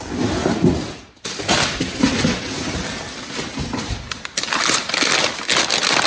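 Crumpled newspaper flyer packing paper rustling and crinkling as a wrapped dish is lifted from a cardboard box and unwrapped, the crinkling growing dense and busy from about four seconds in.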